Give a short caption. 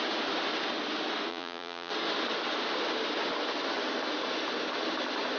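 Steady, even hiss of factory-floor noise, stepping slightly in level a few times.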